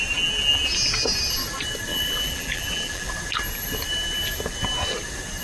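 Eating by hand with the mouth close to the microphone: soft chewing and scattered short mouth clicks and smacks, sharpest a little under three and a half seconds in, over steady high-pitched insect trilling from the surrounding forest.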